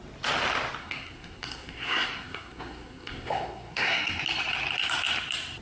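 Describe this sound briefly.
Crinkling of a plastic snack pouch in several short bursts as sprouted seeds are shaken out over salads.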